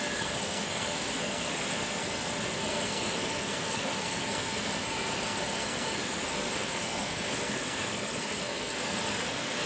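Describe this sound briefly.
Aluminium melting furnace's vortex charge-well machinery running: a steady, loud roar with a constant high whine over it, as briquetted aluminium chips are drawn into the molten metal.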